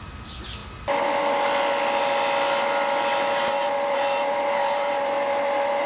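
Bench disc sander running with a steady whine and a sanding hiss as a small block of hard maple is held against the spinning disc to taper it. The sound starts abruptly about half a second in, after quiet room sound.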